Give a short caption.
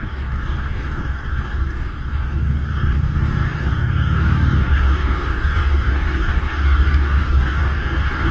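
Touring motorcycle riding along, heard from a camera on the bike: a steady rush of wind over the microphone with the engine running low underneath.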